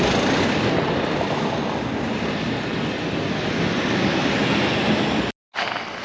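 Steady rushing wind on the microphone. It cuts off abruptly near the end, followed by quieter sound with a few light taps.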